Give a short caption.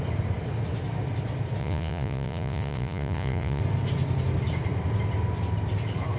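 Transit bus ride as heard on board a 2011 NABI 40-SFW: the Cummins ISL9 diesel engine runs with a steady low rumble, under road noise and a scatter of interior rattles and clicks.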